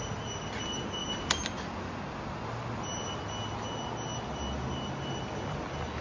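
Steady low rumble of road traffic, with a faint high steady whine that stops about a second in at a single sharp click.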